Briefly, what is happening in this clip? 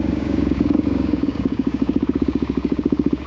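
Small vehicle engine running continuously at a fairly steady speed, its pitch wavering slightly, with a few brief dips in loudness.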